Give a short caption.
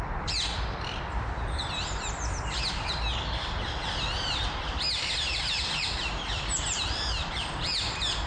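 Woodland songbirds singing: many short chirps and whistled phrases from several birds overlapping at once, a busy chorus.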